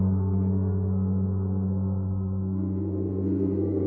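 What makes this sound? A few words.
gong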